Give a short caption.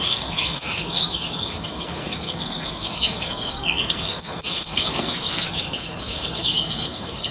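Several small songbirds singing and calling together in a dense, continuous chorus of high warbles and trills.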